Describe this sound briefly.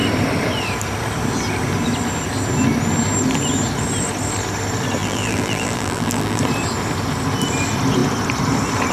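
Outdoor background with a steady low rumble, under faint, very high thin calls of cedar waxwings and scattered short, falling chirps.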